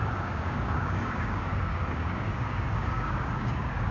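Steady low rumble of distant road traffic.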